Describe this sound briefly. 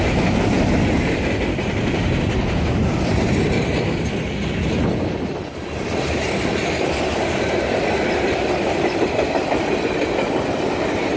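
Freight train cars (tank cars, boxcars and covered hoppers) rolling past close by.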